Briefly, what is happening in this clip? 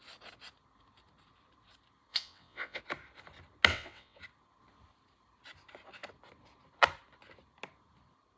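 Small plastic toy pieces being handled and set down: scattered sharp clicks and taps.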